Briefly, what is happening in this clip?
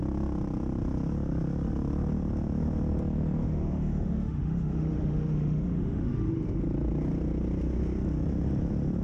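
Husqvarna FE350 enduro motorcycle's single-cylinder four-stroke engine running loud and continuous on a dirt trail ride, its pitch repeatedly rising and falling as the throttle is opened and closed.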